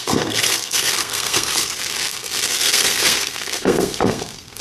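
Plastic packaging bag crinkling and cardboard box rustling as they are handled, with a couple of sharp knocks about three and a half seconds in.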